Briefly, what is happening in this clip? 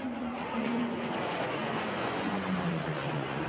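A formation of jet aircraft, a large twin-engine jet with two delta-wing fighter jets, passing low overhead: a loud, steady roar with a low tone that slides down in pitch as the aircraft go by.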